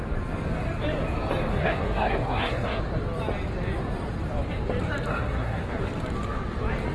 Sec., Wuchang St., Taipei City - walking in the Street
Aggregation street theater, Hip-hop competitions, The crowd, Binaural recordings, Sony PCM D50 + Soundman OKM II